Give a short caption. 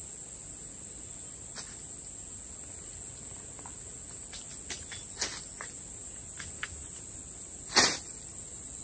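Steady high-pitched drone of insects, crickets, running without a break.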